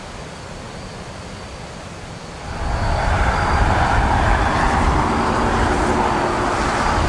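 Wind rushing through the woods, a steady noise that jumps much louder about two and a half seconds in to a rushing sound with a low rumble, like wind buffeting the microphone. Faint short high tones repeat underneath.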